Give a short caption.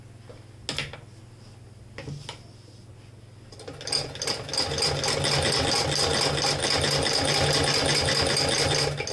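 Antique Vesta (L.O. Dietrich) hand-crank sewing machine stitching: a rapid, even clatter of the needle mechanism in two runs.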